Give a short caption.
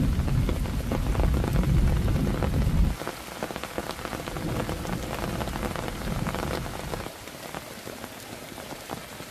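Rain falling.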